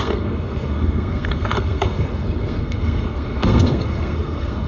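Samsung dishwasher handled with its door open: several sharp clicks and knocks, the loudest a thump about three and a half seconds in, over a low steady hum.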